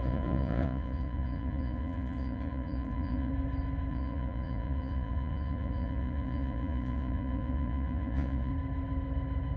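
Lifeboat davit winch running with a steady hum over a low rumble as the boat is lowered; near the end the hum stops with a short rising whine and a clunk.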